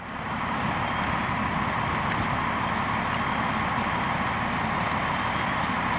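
Steady rumble of fire-truck engines running at a building fire, with faint crackles over it; it fades in at the start.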